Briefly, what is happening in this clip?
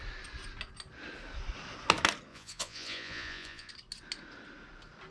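Metal hand tools clinking and clattering on the floor as they are picked up and put down: a run of sharp metallic ticks.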